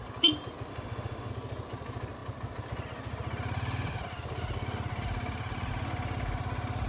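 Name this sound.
motorcycle engine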